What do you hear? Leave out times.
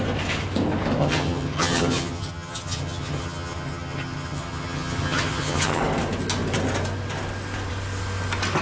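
A heavy engine running steadily at a low drone, with repeated clanks, knocks and scrapes of metal being handled over it.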